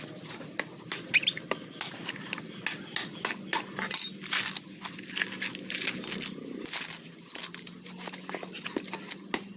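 Dry coconut husk being pulled apart by hand, the coir fibres tearing and snapping in irregular crackles and sharp clicks.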